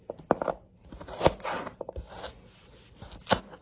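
Large kitchen knife chopping through raw peeled turnip root onto a cutting board: a handful of sharp, irregularly spaced chops, with softer scraping as the cut pieces are pushed together near the end.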